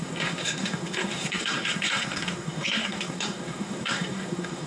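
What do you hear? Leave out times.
Hand ratchet with a T25 Torx bit clicking as screws are backed out of the motorcycle's passenger-peg area, with metal tools and small parts clinking.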